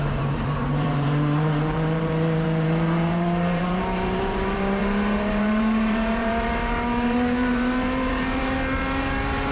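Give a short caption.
Rally car engine running hard, its pitch slowly climbing and falling with throttle and speed, with a few sharp dips in the revs.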